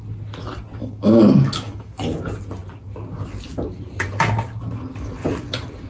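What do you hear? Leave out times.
Close-miked eating: chewing and mouth smacks on fried catfish.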